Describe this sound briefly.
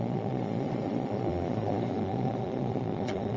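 Intercity coach's engine running steadily under road noise, heard from on board the bus.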